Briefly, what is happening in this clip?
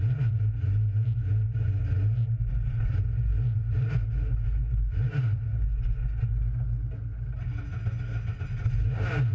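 Race car engine idling with a loud, steady low rumble, heard from inside the cockpit, with a few brief revs.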